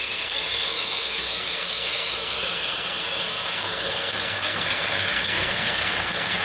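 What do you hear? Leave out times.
Bathtub spout running, water pouring into the tub as it fills.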